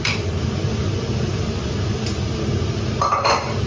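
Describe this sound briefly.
Stainless steel pots, lids and utensils clinking and knocking now and then over a steady low rumble.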